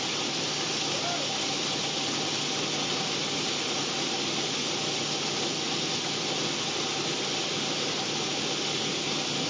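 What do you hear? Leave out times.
PET bottle crusher (plastic granulator) running, chopping green plastic bottles fed in by a conveyor: a steady, loud, unbroken grinding rattle with a constant hum underneath.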